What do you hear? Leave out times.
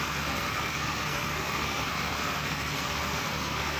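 Motorized outrigger pump boat under way: its engine runs steadily at cruising speed over the rush of water churned along the hull.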